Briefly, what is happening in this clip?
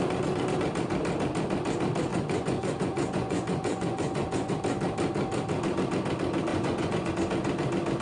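CNY computerized embroidery machine stitching a design, its needle running in a fast, steady clatter of strokes while the hoop carriage moves the fabric. A single sharper click comes late on. The machine is on a test run after servicing for uneven stitching.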